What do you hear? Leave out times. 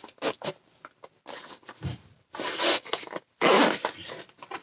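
Zipper of a fabric-covered drone carrying case being pulled open in several rasping stretches, with clicks and rubbing from the case being handled.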